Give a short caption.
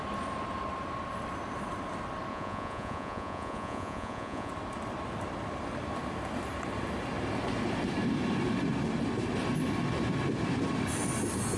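A Class 67 diesel-electric locomotive propelling a loco-hauled passenger train away.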